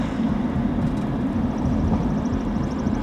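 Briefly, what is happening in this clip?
Steady low road and engine rumble of a car driving along a city street, heard from inside the car.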